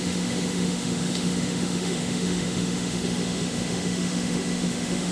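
Steady hum of aquarium pumps with water running and bubbling through the tank system.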